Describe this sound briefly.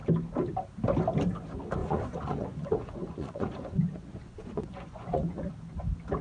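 Handling noises on a small boat: irregular knocks, bumps and rustling against the hull while a fish is handled on a drag mat.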